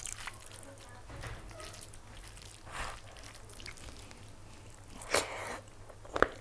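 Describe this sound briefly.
Close-miked eating sounds: chewing, lip smacks and fingers squishing and mixing rice as mutton biryani is eaten by hand.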